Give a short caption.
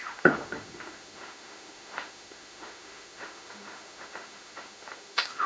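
Close-miked biting and chewing of water-soaked, fully roasted nakumatt (baked edible clay), giving many sharp, irregular crunches and cracks.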